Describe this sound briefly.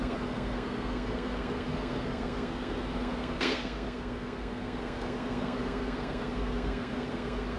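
Electric engine cooling fan of a 2014 Infiniti QX60 running steadily with a constant hum, switched on by the engine computer during reprogramming and pulling the battery voltage down.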